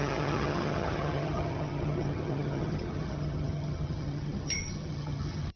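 A vehicle engine running steadily at idle close by, a loud low hum, with a single metallic clink about four and a half seconds in. The sound cuts off abruptly just before the end.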